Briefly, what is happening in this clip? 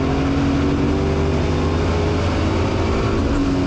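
Ford Mustang race car's V8 engine heard from inside the cabin at racing speed. It is loud and steady, with the revs climbing and falling over and over as the car is driven through the gears and corners.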